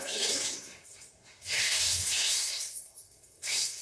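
Cooking oil dripping and splashing in a wok, with a louder stretch of about a second near the middle.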